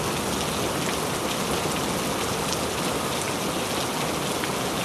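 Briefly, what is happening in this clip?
Heavy rain falling steadily: an even, unbroken hiss of countless drops.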